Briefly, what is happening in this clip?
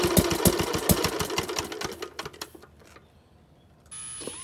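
1925 Briggs & Stratton Model PB single-cylinder engine spun over with a cordless drill on the flywheel nut.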